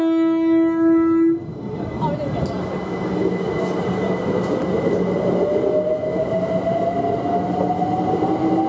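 London Overground Class 378 electric train sounding its horn, a short higher note then a held lower one, for about two seconds. It then pulls away, its traction motors whining in a slowly rising pitch over the rumble of the wheels as it accelerates.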